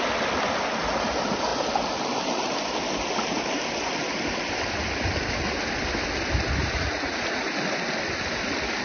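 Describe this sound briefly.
Water rushing steadily through a freshly opened breach in a peat beaver dam, the pent-up pond draining fast.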